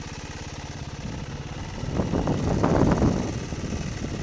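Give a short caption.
Enduro dirt bike engine running while being ridden on a trail.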